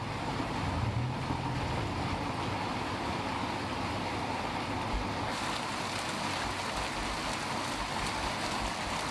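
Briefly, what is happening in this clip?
Water falling steadily from a fountain, a loud continuous splashing rush like heavy rain.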